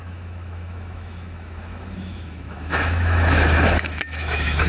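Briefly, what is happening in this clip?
A heavy armoured vehicle's engine droning low.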